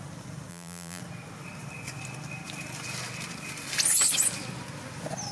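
Dry leaf litter crunching and rustling in a short burst about four seconds in, as a young monkey dashes across it.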